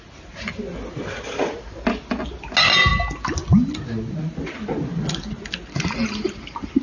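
Thick blended juice glugging and splashing as it is poured from glass jars into glass bowls. About two and a half seconds in, a sharp ringing clink of glass on glass is the loudest sound.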